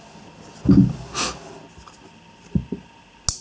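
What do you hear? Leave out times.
Small objects handled on a wooden desk.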